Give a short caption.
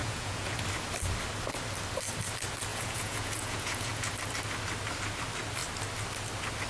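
Guinea pig chewing sunny lettuce: quick runs of crisp crunching clicks that come in bouts and pause between them.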